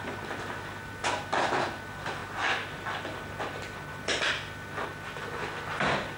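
Handling noises from an object worked in someone's hands: a string of irregular clicks and knocks, the sharpest about five and a half seconds in.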